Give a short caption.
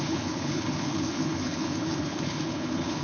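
Steady rushing, hissing noise of a wok of water on the boil over a gas burner. A few light metal clinks come from utensils and bowls.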